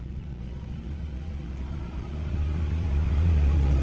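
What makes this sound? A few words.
vehicle engine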